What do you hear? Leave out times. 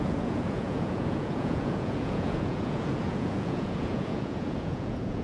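Ocean surf washing up a sandy beach: a steady rush of small breaking waves.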